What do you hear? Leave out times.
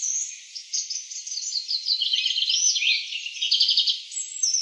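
Songbirds singing.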